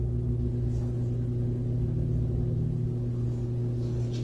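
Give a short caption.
Steady low humming drone with a few even overtones, a sustained gong- or singing-bowl-like backing tone.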